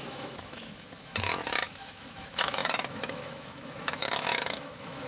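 Spatula scraping and turning fried rice in a large pan, in repeated scraping strokes roughly every second and a half.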